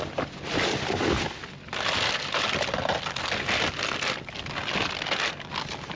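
Plastic bags and cardboard rustling and crinkling in irregular bursts as gloved hands rummage through trash in a dumpster.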